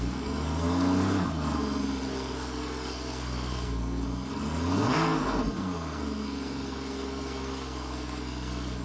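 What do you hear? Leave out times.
2013 Porsche Boxster's flat-six engine cold-starting: a brief crank.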